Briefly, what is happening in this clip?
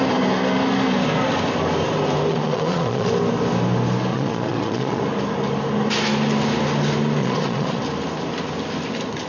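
Low droning stage soundscape.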